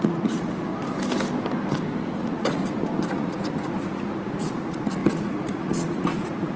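Felt-tip marker writing on paper: faint, short scratchy strokes and small ticks as letters and figures are written.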